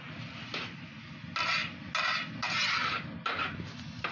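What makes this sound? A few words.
ladle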